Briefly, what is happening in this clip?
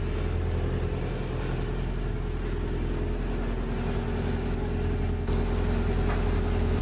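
Boat's inboard engine running steadily, a low even drone.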